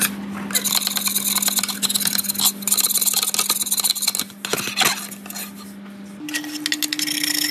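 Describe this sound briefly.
Knife blade scraping flaking paint off a steel scale housing: repeated scratchy scrapes with light metallic clinks.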